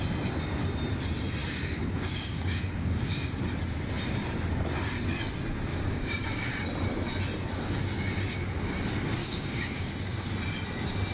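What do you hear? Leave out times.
Double-stack intermodal freight train's well cars rolling past: a steady rumble of steel wheels on rail, with thin high flange squeals coming and going.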